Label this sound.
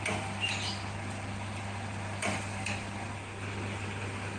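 skewer machine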